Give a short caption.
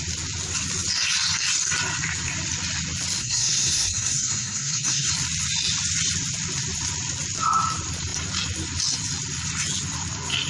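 Buckwheat-flour (kuttu) batter sizzling in hot oil in a frying pan.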